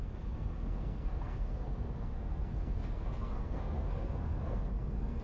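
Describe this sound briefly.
Steady low rumble of a moving vehicle, with wind noise on the microphone.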